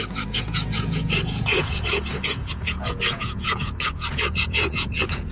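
Block of ice scraped by hand back and forth across the blade of a wooden ice-shaving board, a rasping stroke about three or four times a second, shaving ice for a barf ka gola.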